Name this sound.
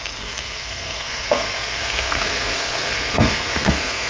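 dry ice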